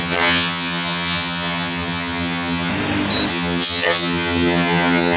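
Steady low background hum with one sharp click about half a second in and a quick cluster of sharp clicks around four seconds in.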